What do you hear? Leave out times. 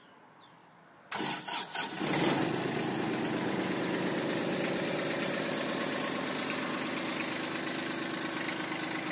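Kubota Aste A-19 mini tractor's diesel engine starting.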